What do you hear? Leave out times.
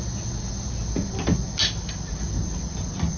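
Clicks and light rattling as a phone holder is taken off and turned around on a tripod head.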